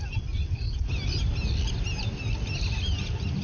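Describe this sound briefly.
Many small birds chirping and twittering continuously in short, quick calls, over a steady low rumble.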